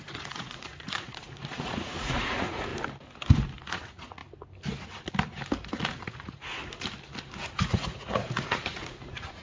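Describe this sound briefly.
Clear plastic wrapping crinkling and rustling as it is handled.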